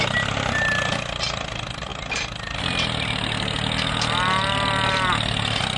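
Tractor engine running steadily with a low chugging rumble, which grows fuller about two and a half seconds in. A brief high whistle comes near the start, and a pitched call rises and falls about four seconds in.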